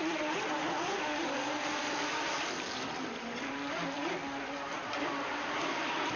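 Battery-powered Neptune RC boat's electric motor whining, its pitch wavering up and down as the throttle and turns change, over the hiss of the hull spraying through the water.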